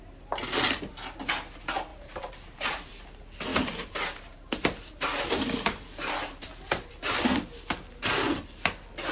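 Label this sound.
hoe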